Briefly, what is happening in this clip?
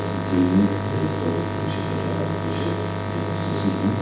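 Steady electrical mains hum and buzz, under muffled, indistinct speech from a man talking into a microphone.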